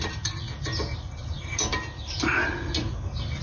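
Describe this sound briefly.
Light metallic clicks and clinks as new front brake pads for a 2019 Nissan Rogue and their small pad springs are handled and fitted, a few scattered clicks over a low steady hum.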